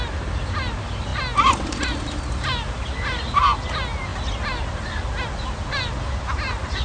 pond in the middle oismae, the utopia of an ideal city